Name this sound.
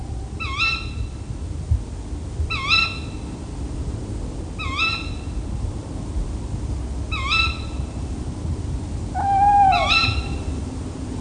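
owl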